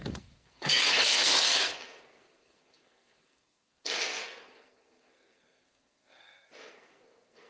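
A thump, then a loud clattering crash lasting about a second, and a shorter rattle about four seconds in, as the expanded-metal mesh door of a wooden storage cabinet is swung open. A few faint knocks follow near the end.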